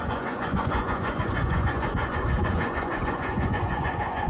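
G-scale model train running along garden railway track, its wheels making irregular low clicks and knocks over the rails against a steady hiss.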